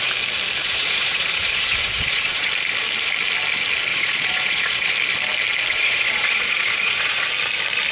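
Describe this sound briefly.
Pork neck pieces sizzling in butter on a hot metal griddle pan, a dense steady frying hiss.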